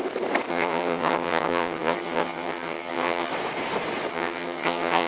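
Grand Central HST train running along the track, heard from an open window: a steady rush of wind and running noise, broken by a string of sharp clicks from the wheels over the rails.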